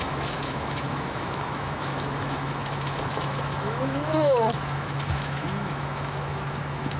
Mountain blvd. Oakland - Silence of the goats
rule Nr.1 is - ..If you do show up in front of a goat with the sound recorder, she/he will remain silent .!!!
Alameda County, California, United States of America, 26 March, ~06:00